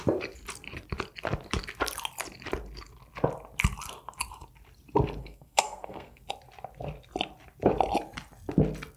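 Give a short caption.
Close-up biting and chewing of crispy fried chicken, Kyochon Honey Combo: the coating crunches irregularly with each bite, between stretches of chewing.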